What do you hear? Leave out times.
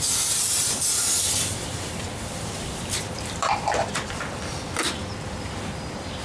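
Aerosol spray can hissing in three short bursts as cleaner is sprayed onto the car's body panel.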